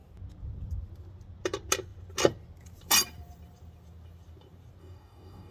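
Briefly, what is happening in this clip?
Scattered metallic clinks and clicks of steel lug nuts being threaded onto a tractor's rear wheel studs and snugged with a long-handled lug wrench.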